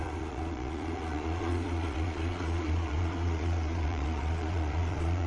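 Bomag single-drum road roller running steadily, a loud, deep, even diesel hum.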